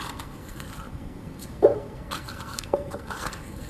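Pieces of red bell pepper dropping into a plastic blender jar, two soft thuds about a second apart, with faint rustling as the peppers are torn apart by hand.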